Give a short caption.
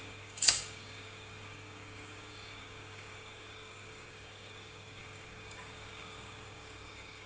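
Steady low background hum of a small room.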